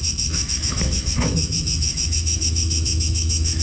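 Crickets chirping: a steady, rapidly pulsing high trill, with a low rumble underneath.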